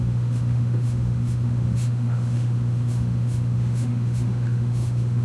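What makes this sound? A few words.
pencil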